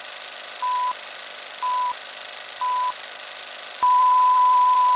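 Old-film countdown leader beeps: a short high beep once a second over a steady film hiss, then one long unbroken beep of the same pitch starting about four seconds in.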